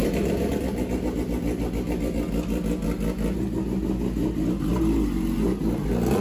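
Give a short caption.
Kawasaki ZX-10R's inline-four running loud at idle through a full SC-Project exhaust system, with a choppy, uneven exhaust note.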